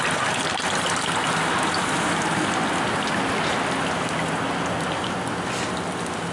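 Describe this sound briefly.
Charcoal fire sizzling and crackling steadily under a spit-roasting rabbit, as the freshly poured soy basting juice drips onto the hot coals.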